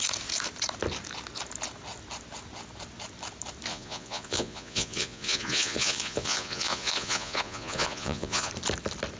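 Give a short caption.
Holland Lop rabbit chewing a raw cabbage leaf: quick, crisp crunching in runs of rapid bites, with short lulls between them.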